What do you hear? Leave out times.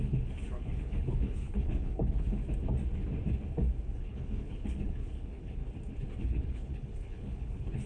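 Steady low rumble of a moving train heard from inside the carriage, with scattered light clicks and knocks.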